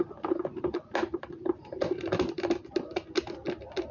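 Irregular light clicks and taps of small parts being handled and fitted into a rechargeable emergency light during its reassembly.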